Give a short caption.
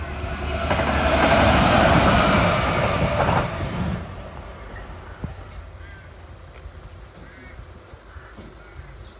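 A Class 66 diesel freight locomotive, with its two-stroke V12 engine, runs past light engine.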